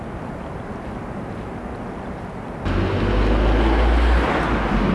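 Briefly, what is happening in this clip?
Outdoor city street ambience: a steady background hiss.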